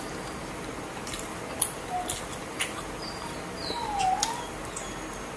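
Small clicks of eating by hand, with several brief faint high squeaks and chirps from an animal, one dipping and rising in pitch a little past three and a half seconds in.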